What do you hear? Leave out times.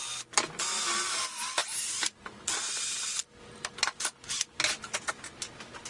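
Small electric motor on a wooden block, run in short spurts.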